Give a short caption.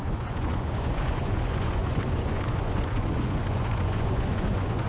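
Yamaha FJR1300's inline-four engine running at steady cruising speed, a constant low hum under loud wind and road rush on a bike-mounted action camera.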